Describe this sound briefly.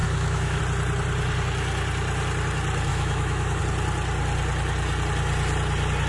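John Deere 5039D tractor's three-cylinder diesel engine running steadily under load while pulling a trailer through mud.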